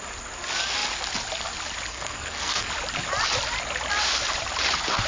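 Footsteps through grass and leaf litter, one every second or so and louder toward the end, over a flowing creek and a steady high insect trill.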